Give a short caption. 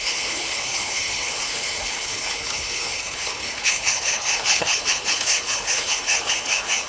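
A 16mm-scale model narrow-gauge steam locomotive running past with its train: a steady hiss.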